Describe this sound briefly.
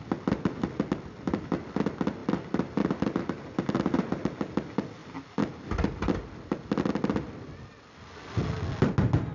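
Fireworks display: a rapid, continuous barrage of bangs and crackling from aerial shells and ground fountains.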